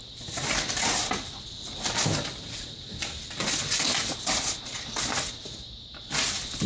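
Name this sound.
paper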